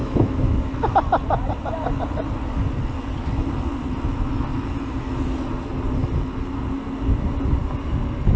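Wind rumbling on the handlebar-height camera's microphone as an Orbea Wild FS mountain bike rolls along a concrete path, with a faint steady hum from the tyres. A brief rattle comes about a second in.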